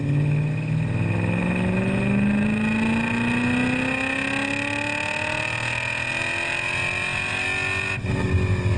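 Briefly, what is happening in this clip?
2001 BMW M5's 4.9-litre V8 through a muffler-delete exhaust with a resonated X-pipe: a steady low drone at cruise.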